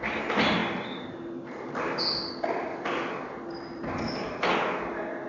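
A squash rally in a walled court: the ball is struck by rackets and hits the walls and floor with sharp, echoing knocks every second or so. There are a few short high squeaks and a steady low hum.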